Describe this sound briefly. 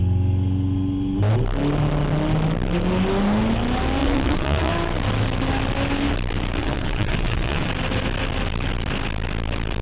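Car engine idling with a few sharp clicks.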